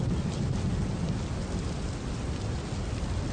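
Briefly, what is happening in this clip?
Steady rain with low rolls of thunder.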